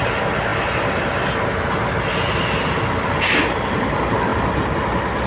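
Sany tractor unit's diesel engine running steadily, with a short burst of air hiss about three seconds in.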